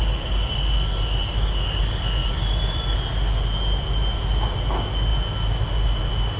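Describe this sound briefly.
Steady outdoor background: a constant low rumble under a continuous high-pitched whine at two pitches.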